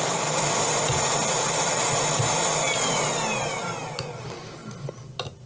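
A small electric fan or blower runs with a steady hiss and a thin high whine, then winds down and fades out about three and a half to four and a half seconds in. A few faint ticks come through on top of it.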